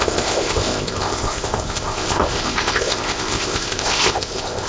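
Dry brush scraping and rustling against clothing and the camera as someone pushes through thick scrub, with scattered snaps and footsteps crunching on gravel.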